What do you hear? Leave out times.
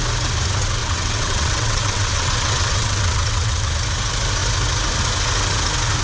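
Great Lakes 2T1A biplane's propeller engine running steadily at low power while the aircraft taxis, heard loud and close from a camera on the wing just behind the propeller.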